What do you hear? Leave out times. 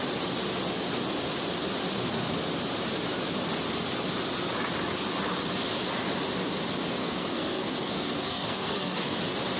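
Steady mechanical noise of factory machinery running.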